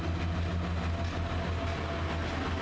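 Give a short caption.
Northern Rail diesel multiple unit's underfloor diesel engine running at a steady idle: a deep, unchanging hum.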